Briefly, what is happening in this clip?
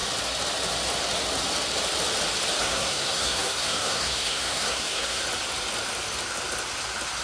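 TOMIX N-gauge model train running along its track.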